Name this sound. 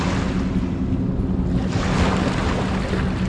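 waves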